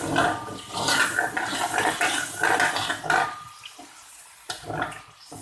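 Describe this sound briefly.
Slotted metal spatula scraping and clinking against a metal wok as a thick chili paste is stirred, in irregular strokes with a ringing metallic tone.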